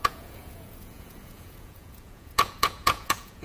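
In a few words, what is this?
hammering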